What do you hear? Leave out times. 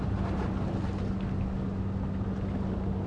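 A boat's engine running with a steady low hum, under wind buffeting the microphone and the wash of waves against the hull.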